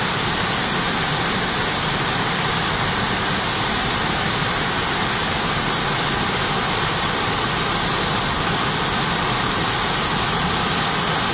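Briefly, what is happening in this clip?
Water rushing over low stepped river weirs: a steady, loud, even rush.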